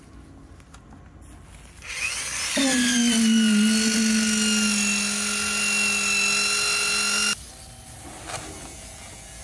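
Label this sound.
pressure washer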